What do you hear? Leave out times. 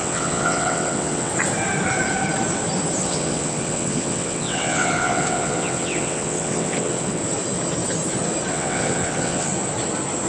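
Forest insects droning steadily at one high pitch, with short calls now and then.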